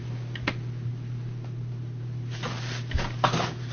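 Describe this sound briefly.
Trading cards and thin plastic sleeves being handled on a table: scattered soft clicks and rustles.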